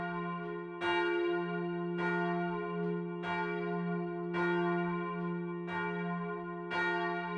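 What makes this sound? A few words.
church bell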